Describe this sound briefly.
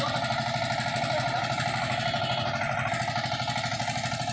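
An engine idling steadily, a continuous even running sound with no revving.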